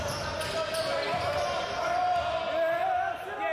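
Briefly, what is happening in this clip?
Basketball being dribbled on a hardwood gym floor during play, with sneakers squeaking in short rising and falling squeals and voices echoing in the hall.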